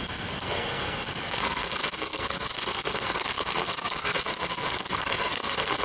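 Tapioca (kappa) vada deep-frying in hot oil in a frying pan: a steady sizzling crackle that grows livelier about a second in as the oil bubbles up hard around the freshly added vada.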